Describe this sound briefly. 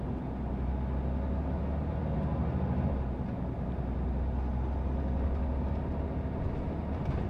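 Scania L94UB city bus's diesel engine heard from inside the cabin, running steadily.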